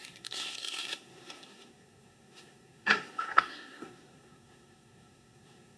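A paper-backed sticker is peeled off its sheet with a short dry rustle about half a second in. This is followed by two sharp clicks, about half a second apart, as the small plastic toy bed is handled.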